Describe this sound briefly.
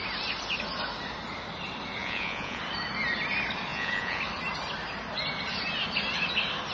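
Birds chirping and whistling: many short, scattered calls over a steady background hiss of ambient noise.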